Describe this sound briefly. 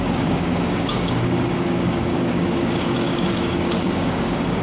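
Mobile crane's diesel engine running at high revs.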